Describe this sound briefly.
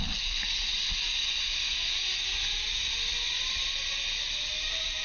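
Zipline trolley pulley running along a taut steel cable as a rider launches.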